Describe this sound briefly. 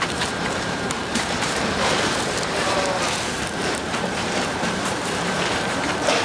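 Jeon, Korean batter pancakes, sizzling and crackling in oil on a flat griddle, a steady frying hiss with scattered light pops and clicks.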